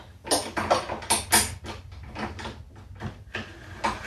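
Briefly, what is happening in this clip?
Irregular clicks, taps and rattles of hand tools and plastic parts as the plastic engine cover is worked off a Troy-Bilt TB230 lawn mower.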